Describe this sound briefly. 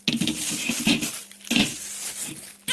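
Clear plastic bag crinkling and rustling in irregular bursts as it is pulled off a chrome wire fruit basket, with light metallic clinks from the wire frame.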